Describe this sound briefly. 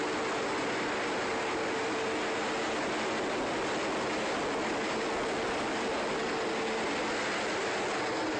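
Steady drone of a tug's diesel engines under way, an even rushing noise with a low hum held under it.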